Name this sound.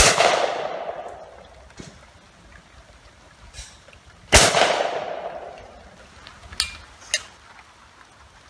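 shotgun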